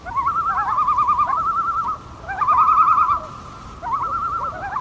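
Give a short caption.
Common loon giving its tremolo call: a rapid, wavering, laughing note, repeated in three bouts.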